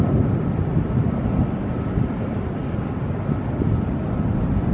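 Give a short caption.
Twin-engine jet airliner climbing out just after takeoff, its engines a steady low rumble heard from a distance, mixed with wind noise on the microphone.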